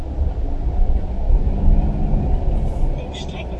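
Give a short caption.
Motorhome driving on the road, heard from inside the cab as a steady low rumble of engine and tyres.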